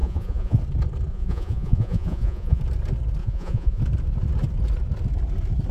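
A Lada Samara (VAZ-2108) 1500S heard from inside the cabin as it crawls up a rough gravel track: a steady low rumble of engine and tyres. Small knocks and rattles are scattered through it, from the body and suspension jolting over stones.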